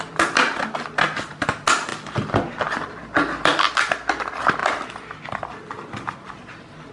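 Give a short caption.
Scissors cutting a clear plastic blister pack and the stiff plastic crackling and crinkling as it is pulled apart.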